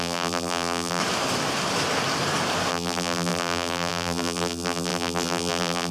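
Four-axle model tank wagons rolling past close by on model railway track: a steady rattling hiss of small wheels on the rails, with faint clicks from the rail joints.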